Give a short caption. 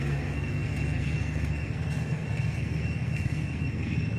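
Outdoor forest ambience: a steady high-pitched drone and a low hum.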